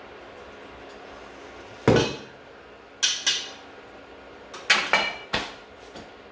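Kitchen clatter: about six sharp knocks and clanks as cookware and utensils are handled and set down. The loudest knock comes about one and a half seconds in, followed by a pair a second later and a quick cluster of three near the end, some with a brief metallic ring.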